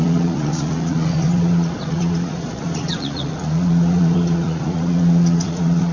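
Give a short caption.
A steady low hum runs throughout, with many brief, faint high-pitched bird chirps and chips scattered over it, a few in quick little runs.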